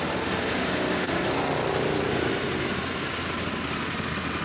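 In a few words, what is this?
tracked vehicle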